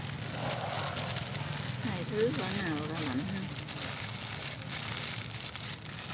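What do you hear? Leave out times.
Clear plastic bag crinkling and rustling as hands pack damp coconut coir around a desert rose cutting, with small irregular crackles throughout.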